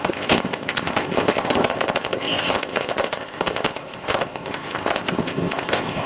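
A golf cart in motion, rattling and knocking with many sharp clicks as it rolls over uneven ground, over a steady rushing noise.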